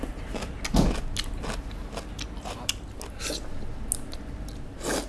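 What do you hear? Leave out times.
Close eating sounds of samgyetang (ginseng chicken soup): wet chewing and smacking on chicken meat.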